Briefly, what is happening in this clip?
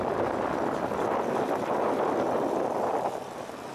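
Wind rushing over the microphone of a moving motorcycle, mixed with road and engine noise.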